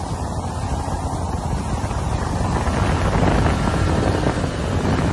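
Snowmobile skimming across open water: its engine running under a steady rush of spray, with wind buffeting the microphone. The sound starts suddenly and holds steady.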